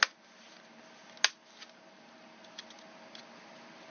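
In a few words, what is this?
laptop parts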